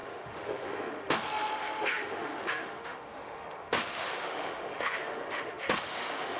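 Three shotgun shots loaded with 00 buckshot, about two to two and a half seconds apart, each a sharp, loud crack, with fainter clicks and brief metallic ringing between them.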